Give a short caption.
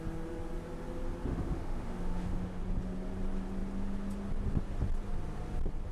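Heard from inside the cabin, a BMW E90 330i's straight-six engine accelerating hard.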